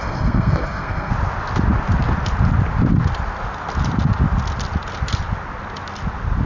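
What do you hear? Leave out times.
Sword-and-shield sparring between two armoured fighters.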